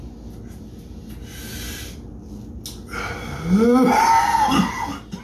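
A man taking a hit from a lit bowl: a soft hissing draw about one and a half seconds in, then a loud, forceful breath of smoke let out with a throaty voiced note that rises and falls, and a shorter one a second later.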